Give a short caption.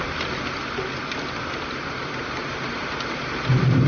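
Steady rain.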